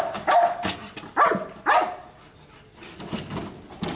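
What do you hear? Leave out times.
Police dog barking in a run of sharp barks.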